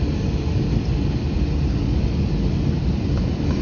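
Steady low rumble heard inside the cabin of an Airbus A321 taxiing, from its jet engines at low thrust and its wheels rolling over the pavement.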